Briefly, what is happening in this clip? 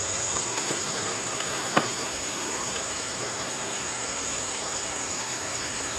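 Steady high-pitched drone of insects, with a few faint ticks now and then.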